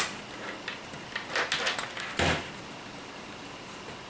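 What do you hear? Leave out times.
Small metal parts clicking and clinking as a coil-over shock absorber is fitted by hand onto a metal RC car chassis: irregular light clicks with a few sharper knocks.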